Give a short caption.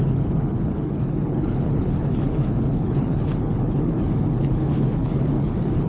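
Steady low rumble of an Airbus A330-900neo's economy cabin in cruise flight, airflow and engine noise holding an even level.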